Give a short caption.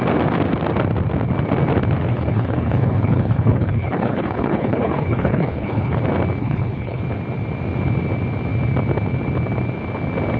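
Wind buffeting the microphone on a moving motorbike, with the engine and tyre noise underneath.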